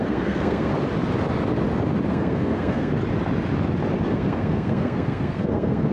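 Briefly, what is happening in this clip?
Steady rumble of diesel tractors and road traffic passing close by, with wind noise on the microphone.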